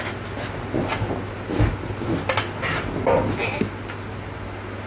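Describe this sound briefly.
Irregular light taps and clicks on a wooden desk as a red lory plays with a crumpled paper ball.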